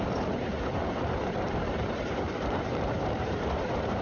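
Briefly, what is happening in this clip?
A heritage diesel train, double-headed by a Class 24 and a Class 26 locomotive, running through a tunnel. Heard from a carriage window as a loud, steady din of wheels on the rails and diesel engines.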